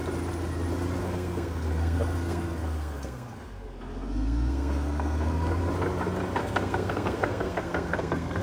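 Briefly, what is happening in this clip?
CAT D6R XL bulldozer's diesel engine running under load as it pushes through brush.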